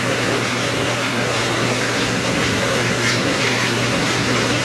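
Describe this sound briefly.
Aquarium filter and pump running: a steady low hum with a continuous water trickle.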